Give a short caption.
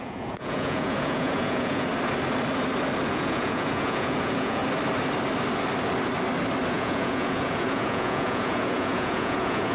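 Passenger coaches rolling out of the station, their wheels clicking over rail joints with some wheel squeal.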